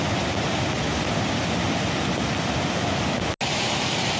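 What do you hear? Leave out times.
Rocky woodland stream rushing and cascading over boulders, a steady dense rush of water.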